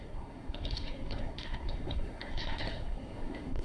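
Typing on a computer keyboard: runs of quick keystrokes with short pauses between them, and one heavier stroke near the end.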